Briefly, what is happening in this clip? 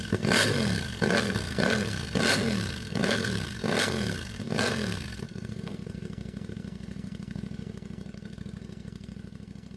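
CF Moto 800MT Explore parallel-twin engine running through an exhaust whose catalytic converter has been replaced by a link pipe: held at raised revs.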